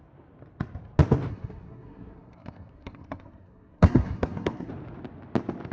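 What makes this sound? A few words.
fireworks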